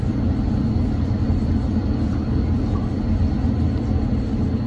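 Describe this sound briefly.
Steady, low-pitched rumbling background noise with a faint, thin, high steady tone above it. There are no distinct clicks or knocks.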